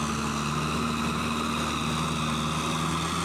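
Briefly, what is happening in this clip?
Kubota M6040 tractor's four-cylinder diesel engine working through wet paddy mud.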